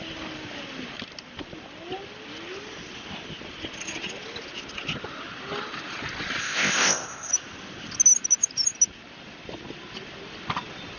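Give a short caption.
Sped-up action-camera sound of a bicycle ride: a steady bed of wind and road noise.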